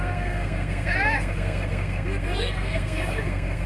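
A vehicle engine running with a steady low rumble, with brief high voices calling out over it.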